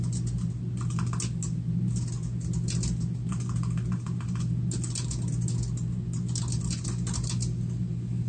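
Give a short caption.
Typing on a computer keyboard: runs of quick key clicks coming in irregular bursts with short pauses, over a steady low hum.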